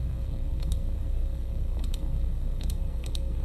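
Computer mouse clicking: four pairs of short clicks, each pair about a tenth of a second apart, over a low steady hum.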